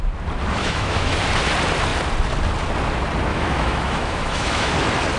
Sulfur Beach, North Shore
Recorded the noise of the sea, waves and motorway at a remote beach under the motorway on the North Shore.